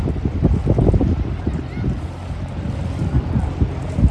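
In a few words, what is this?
wind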